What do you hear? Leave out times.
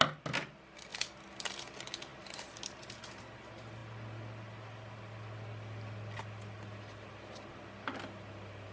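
Magic: The Gathering cards being handled.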